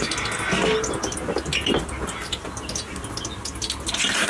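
Open wood fire crackling and popping under a frying pan, with the pan sizzling and a few short louder handling noises about a half and one and a half seconds in and near the end.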